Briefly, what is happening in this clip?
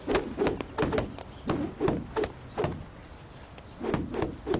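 A wooden stick whacking a hanging cloth sheet over and over: sharp slaps in quick runs of three or four, with short pauses between runs.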